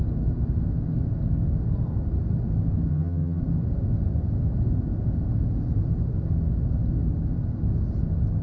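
Steady low rumble inside an Airbus A380's cabin during the climb after takeoff: its Rolls-Royce Trent 900 engines and the airflow around the fuselage heard through the cabin wall.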